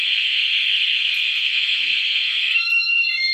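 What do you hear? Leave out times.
Taiwanese-made aftermarket motorcycle anti-theft alarm siren sounding on a Yamaha Fino fuel-injected scooter, set off by turning the ignition with a non-original 'ghost' key.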